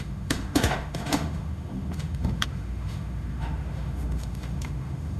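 A few light, sharp plastic clicks and taps from a Canon PowerShot G7 X Mark II compact camera being handled with its battery and card door open, as the battery is fitted into its compartment. Most come in a quick cluster in the first second and a half, with single clicks later and near the end.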